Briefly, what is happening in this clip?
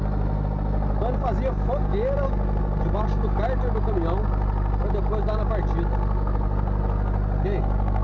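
Steady low engine drone and road noise inside a moving vehicle's cab, with indistinct voice-like sounds over it.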